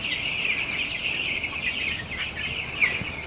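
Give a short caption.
A large flock of young chicks peeping continuously, many short high chirps overlapping.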